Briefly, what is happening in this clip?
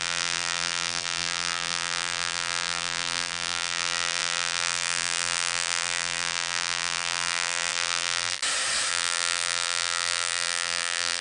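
Electric angle grinder fitted with a sanding disc, running and sanding a wooden carving: a continuous hiss of abrasive on wood over the motor's steady whine.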